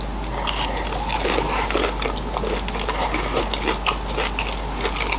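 Close-miked chewing of a mouthful of sushi roll: soft, wet mouth clicks and smacks scattered through the chewing.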